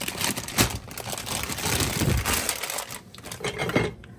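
Plastic bag of broccoli crinkling and rustling as the florets are shaken out into a pot, with a few sharp knocks. The rustling dies down about four seconds in.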